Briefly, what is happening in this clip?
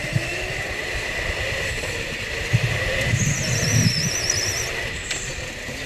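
Onboard sound of an indoor go-kart lapping.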